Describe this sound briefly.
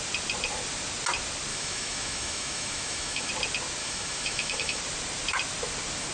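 Off-camera switches and knobs on test gear being worked: runs of small quick clicks as a selector is turned through its positions.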